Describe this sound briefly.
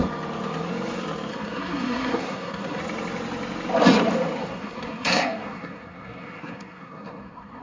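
Car engine idling steadily, with knocks and bumps from the phone being handled.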